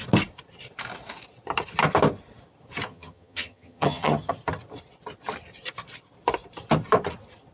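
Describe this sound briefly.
Irregular plastic knocks and clicks as a blower wheel is handled and pushed onto the shaft of an air conditioner indoor unit's fan motor, with a few louder knocks among them.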